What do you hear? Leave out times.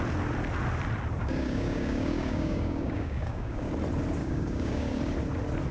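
Honda CRF250L's single-cylinder four-stroke engine running under way on a gravel and rock trail, its note rising and falling a little with the throttle.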